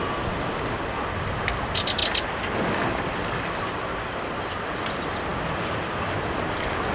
Patmos, Liginou, Griechenland - Vor dem Haus
Ich stehe im Windschatten, vor dem Haus.